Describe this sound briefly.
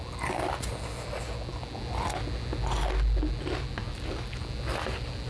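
Close-miked eating: Chapaguri noodles slurped and chewed in a series of short bursts.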